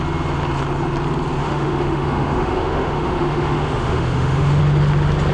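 1994 Geo Tracker's four-cylinder engine running as the 4x4 drives up a dirt trail, growing steadily louder as it approaches and passes close by.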